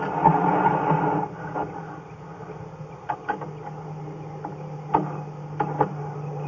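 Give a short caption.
Sewer inspection camera's push cable being drawn back through the pipe and onto its reel.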